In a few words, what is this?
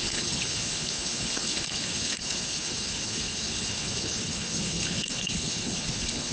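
fishing reel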